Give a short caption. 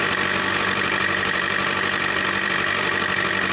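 Kubota V1505 four-cylinder diesel engine running steadily, its radiator fan spinning.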